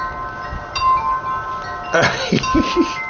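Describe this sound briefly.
Wind chimes ringing, several long tones overlapping and fading one into another.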